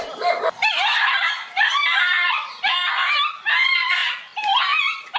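A dog yelping and whining in repeated high-pitched cries, loud and bending in pitch, as a fake tiger is pressed onto it.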